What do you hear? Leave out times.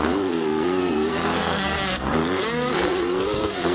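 Yamaha motocross bike's engine revving up and down, its pitch rising and falling several times under throttle, heard from the rider's helmet camera.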